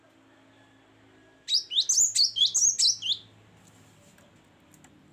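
Cinereous tit (gelatik batu) singing a quick burst of about a dozen sharp, high notes, each sweeping in pitch, for about a second and a half starting about one and a half seconds in.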